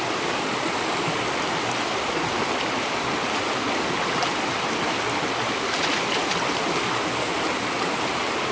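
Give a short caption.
Shallow stream running over rocks: a steady rush of flowing water.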